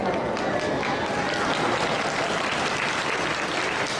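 Audience applauding, the clapping filling in about a second in, with voices over it.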